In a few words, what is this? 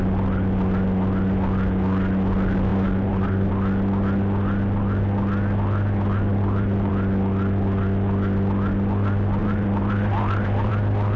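ambulance siren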